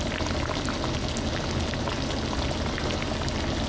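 Broth and oil in a hot wok sizzling softly, a steady faint crackle with scattered small pops.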